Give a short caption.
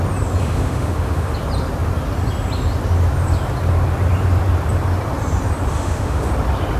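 Songbirds chirping and calling in woodland, many short high calls scattered throughout, over a steady low rumble.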